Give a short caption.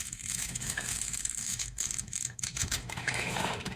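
A blade cutting through a scored bar of dry soap, the small pre-cut cubes crunching and snapping off in a quick run of crisp cracks.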